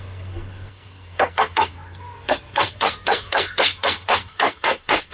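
A hammer driving a nail into a wooden log: three quick blows, then a steady run of about fifteen blows at roughly four a second.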